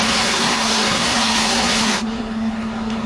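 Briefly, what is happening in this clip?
Restaurant stove work.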